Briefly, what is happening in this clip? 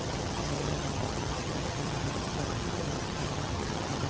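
Waterfall pouring: a steady, loud rush of falling water.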